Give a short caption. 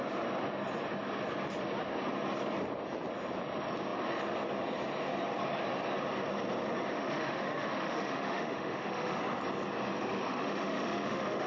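Lockheed C-130 Hercules taxiing on its four Allison T56 turboprops: a continuous, steady propeller-and-engine drone with a high whine riding over it, growing slightly louder later on.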